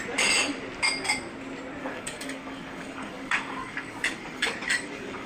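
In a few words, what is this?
dishes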